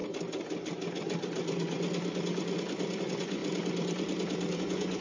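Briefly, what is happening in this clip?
Pandora House electric sewing machine stitching through fabric at speed, the motor and needle running in a fast even patter.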